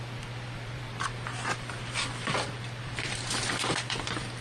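Scattered light clicks and rustles of product boxes and plastic packaging being handled on a tabletop, over a steady low hum.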